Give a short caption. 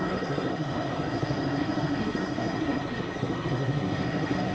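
Helicopter cabin noise in flight: a steady engine and rotor drone with several constant high whining tones over it, heard from inside the cabin.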